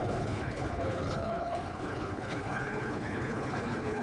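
Automated side-loader garbage truck working its lift arm: the engine runs under a steady rumble while the hydraulics whine in tones that slowly rise and fall as the cart is emptied into the hopper and lowered again.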